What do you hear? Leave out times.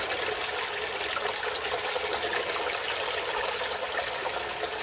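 Shallow stream trickling steadily over stones.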